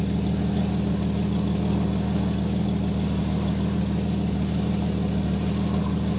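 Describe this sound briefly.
1992 Jeep Cherokee XJ's 4.0-litre inline-six idling steadily at one pitch, heard inside the cab through a 2.5-inch straight pipe from the catalytic converter back, with no muffler.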